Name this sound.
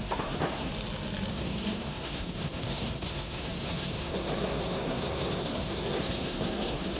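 griddle sizzle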